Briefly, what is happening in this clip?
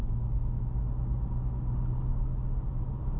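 A 2021 Toyota Fortuner's 2.7-litre naturally aspirated four-cylinder petrol engine and road noise on the move, a steady low rumble.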